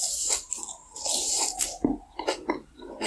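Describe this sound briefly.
Close-miked ASMR eating sounds: candy and gummy sweets being bitten, crunched and chewed, with many sharp crackling clicks and wet mouth sounds.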